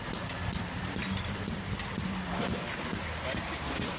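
Mallet tapping cast-in-place tactile indicator plates to bed them into wet concrete: about ten even knocks, two to three a second, each with a short dull ring.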